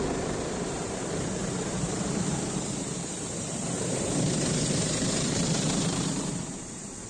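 Automatic car wash heard from inside the car: rotating wash brushes and water spray beating on the body and glass, a steady rush of noise. It grows louder as a brush sweeps across the windshield, then dies down near the end.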